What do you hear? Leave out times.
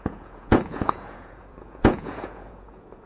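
Rifle fire from a competitor shooting a stage: sharp shots, many in quick pairs, each with a short ring-out.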